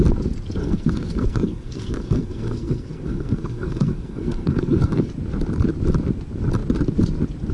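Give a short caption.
Handling noise from a small camera carried by someone walking: irregular knocks, rubbing and rustling, with footsteps mixed in.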